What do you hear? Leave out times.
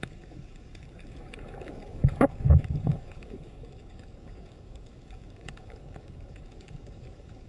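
Underwater camera sound: a muffled wash of water.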